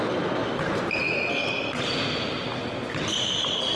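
A handball bouncing and being caught on a gym court, a few sharp thuds, with athletic shoes squeaking briefly on the floor several times.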